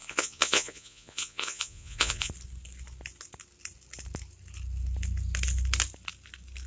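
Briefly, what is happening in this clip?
Wood fire crackling under chicken pieces grilling on a wire mesh, with dense irregular pops and crackles and occasional scraping as the pieces are turned.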